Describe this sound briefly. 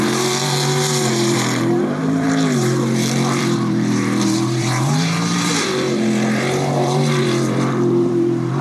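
Sprint boat's racing engine running hard, its pitch dipping and rising again and again as the throttle is eased and opened.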